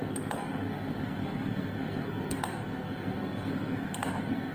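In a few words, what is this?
computer mouse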